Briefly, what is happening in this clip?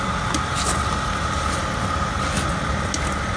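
Steady hiss and hum of live steam locomotives steaming up.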